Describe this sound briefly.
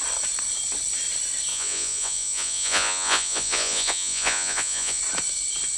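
Steady, high-pitched insect chorus of a tropical forest, several tones layered together.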